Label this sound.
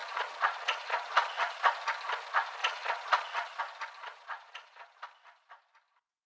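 clicking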